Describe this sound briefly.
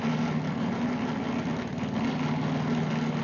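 Small engine of a portable concrete mixer running steadily, its drum turning.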